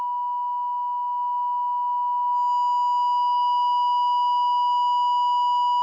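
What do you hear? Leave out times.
1 kHz test tone played with colour bars.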